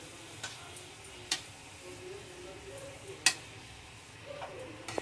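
Steel spatula stirring grated bottle gourd in a metal kadai, clinking against the pan a few times, the loudest about three and a half seconds in, with a quick run of clinks near the end. A faint steady hiss lies under it.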